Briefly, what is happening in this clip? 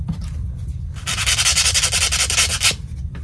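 Hand rubbing on a small part at a workbench.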